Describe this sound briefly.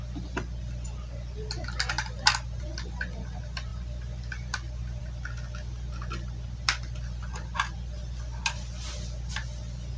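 Plastic Lego pieces clicking and tapping as they are handled and pressed into place: scattered light clicks.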